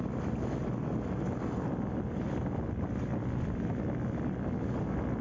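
Outrigger boat's engine running steadily under way, with wind buffeting the microphone.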